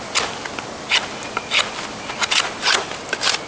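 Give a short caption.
Knife whittling a wooden stick.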